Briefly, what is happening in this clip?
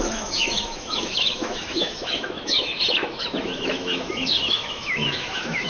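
Birds chirping and tweeting throughout.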